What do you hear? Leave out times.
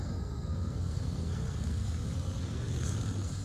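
Several police motorcycles running at low speed through a cone course, their engines a steady low drone with a couple of brief rises in revs.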